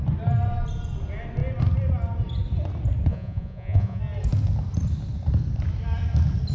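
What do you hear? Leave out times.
Basketball bouncing on a hardwood gym floor during a game, with players' and spectators' voices shouting and echoing in the large hall.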